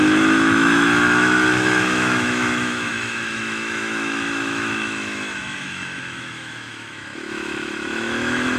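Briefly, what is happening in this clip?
Dirt bike engine running as it is ridden, heard from on board. Its pitch climbs and drops again and again as the throttle is opened and closed along the track.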